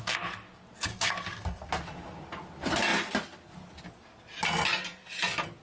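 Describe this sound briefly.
Chef's knife cutting onion and cabbage on a wooden cutting board.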